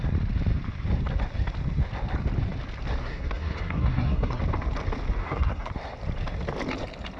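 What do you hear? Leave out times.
Wind buffeting the microphone over the crunch and rattle of a mountain bike descending fast on loose rock and scree, with constant irregular clatter from the tyres and frame.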